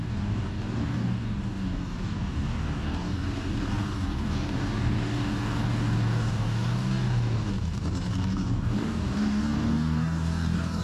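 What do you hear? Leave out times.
Engines of vintage Bugatti racing cars running and revving as they pull away, the engine pitch rising and falling repeatedly.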